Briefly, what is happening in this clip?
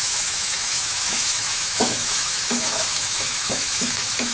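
Chopped onions, green chillies and curry leaves sizzling in hot oil in a kadai, stirred with a wooden spatula that knocks and scrapes against the pan at irregular moments over a steady sizzle.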